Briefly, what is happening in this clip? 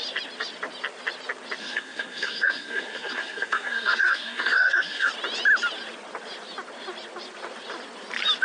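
Northern pintail calling: short, high notes given in loose runs of several, with pauses between the runs.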